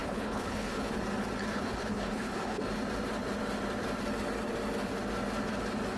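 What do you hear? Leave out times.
Bandsaw running steadily.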